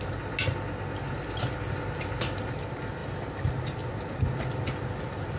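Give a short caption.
Hand-cranked stainless-steel food mill pressing cooked tomatoes: wet squelching of the pulp being forced through the perforated disc, with a few sharp metal clicks from the turning blade and crank. A steady low hum runs underneath.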